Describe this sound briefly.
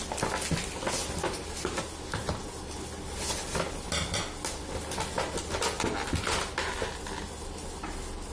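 Irregular light clicks and taps, some sharper than others, over a steady low hum.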